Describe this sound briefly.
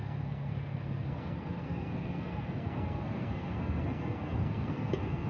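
Honda CG125 single-cylinder four-stroke motorcycle engine running at riding speed, mixed with steady wind and road noise on the helmet-mounted microphone.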